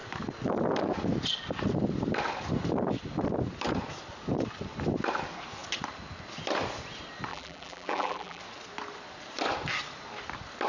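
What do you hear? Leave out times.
Tennis racket strikes and ball bounces on a hard court during a rally.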